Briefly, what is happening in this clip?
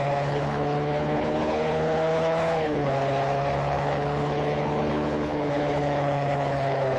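Benelli TNT 125's single-cylinder 125 cc four-stroke engine and exhaust heard from onboard while riding, the engine note rising and falling with the throttle through the bends.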